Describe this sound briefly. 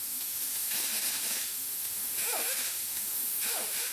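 Pneumatic impact wrench running down the bolts of a gearbox cover in about ten short bursts, one bolt after another. The cover is being walked down evenly so the O-ring seal is not damaged.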